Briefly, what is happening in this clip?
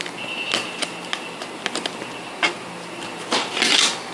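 Plastic clicks and snaps of a Samsung Galaxy Ace's back cover being pried off and clipped back on, with the battery pulled to force a restart of the frozen phone. About half a dozen sharp clicks are spread out.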